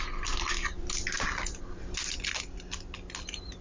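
Clear plastic sleeve around a cleaning cloth crinkling as it is handled: a quick run of small, faint crackles that thins out near the end.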